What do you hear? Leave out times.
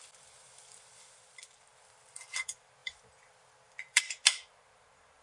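Wooden chopsticks and a spatula scraping and tapping in a non-stick frying pan while an egg crepe is rolled.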